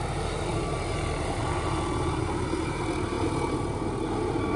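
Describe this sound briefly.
Small helicopter's turbine engine and rotor running as it lifts off and climbs away: a steady, rapid chopping rumble with a thin turbine whine.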